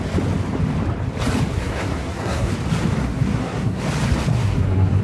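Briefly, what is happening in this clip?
Wind gusting on the microphone and the wash of the sea, over the steady low hum of a boat's engine.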